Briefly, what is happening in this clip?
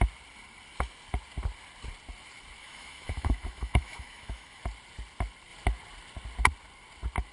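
Whitewater rapids rushing past a kayak, with frequent irregular thumps and knocks as waves slap the hull and the bow-mounted camera.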